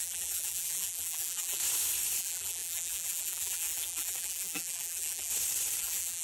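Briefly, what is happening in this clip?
Pork neck sizzling on the grate of a portable gas grill, a steady hiss. A few light clicks sound over it.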